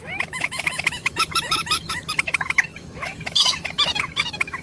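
Bird calls played from a loudspeaker as a trapping lure: many overlapping short squealing notes, each rising and falling, repeated without pause, with crackly clicks throughout.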